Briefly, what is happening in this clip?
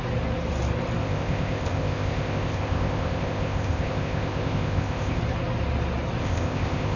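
Steady low mechanical hum with a thin constant whine over it, from a machine such as a fan or motor running without change.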